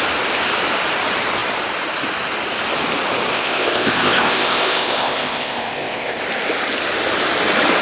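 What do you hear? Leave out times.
Small Lake Superior waves washing onto a sand-and-pebble shore.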